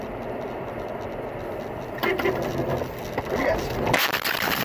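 Car crash heard from inside the car: steady road and engine noise, a sharp knock about two seconds in, then a loud impact about four seconds in followed by crunching and rattling as the car goes over.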